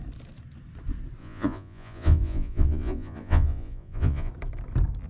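Plastic housing of a MaxxAir roof fan knocking and thudding against the roof opening as it is lowered in for a test fit, about half a dozen irregular thumps.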